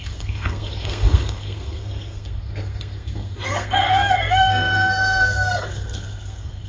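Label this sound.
rooster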